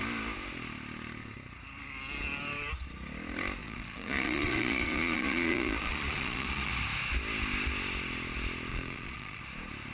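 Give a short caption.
Dirt bike engine revving up and down as the bike is ridden hard on a motocross track, with the pitch climbing and dropping repeatedly through the gears. Heavy wind buffets the helmet-mounted microphone underneath.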